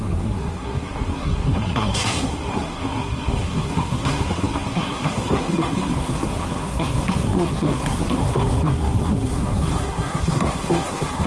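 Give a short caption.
Tobu C11 123 steam tank locomotive hauling two passenger coaches slowly. Its wheels click and knock over rail joints and pointwork above a low rumble.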